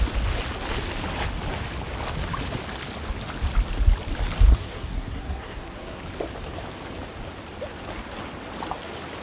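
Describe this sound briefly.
Outdoor seaside ambience.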